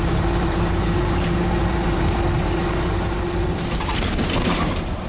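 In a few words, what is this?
bus engine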